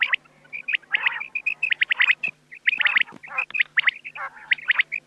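Rain quail calling: short, sharp high notes repeated in quick clusters, with brief gaps between the bursts.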